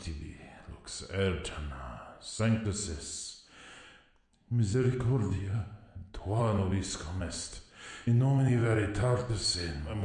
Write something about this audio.
Speech > Solo speech
Creepy Latin Speech 3 Prayer or Summoning Deep Voice
Deep voice saying random Latin words, praying, summoning, spell, chanting. Made for a story.
creepy, drama, eerie, ghost, Gothic, haunted, latin, prayer, praying, preist, scary, sinister, spookie, spooky, summoning, thrill